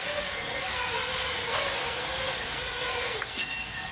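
Emax Buzz FPV quadcopter's motors and propellers whining, the pitch wavering with throttle. About three and a half seconds in the whine falls away steeply with a short knock as the quad lands and is disarmed.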